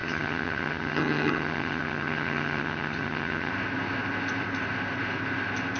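A CNC router's stepper motors give two short whines as the head is jogged a small step from the handheld pendant, right at the start and again about 1 s in, nudging the pointed tool onto its start mark. Behind them runs a steady machine hum, with a few faint clicks.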